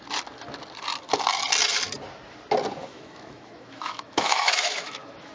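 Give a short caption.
Goods and coins being handled at a store checkout counter.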